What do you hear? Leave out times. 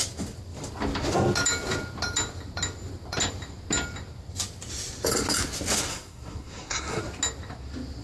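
Irregular knocks and clatter with short metallic clinks as a stacked plywood block is handled and set down on the particleboard drill-press table.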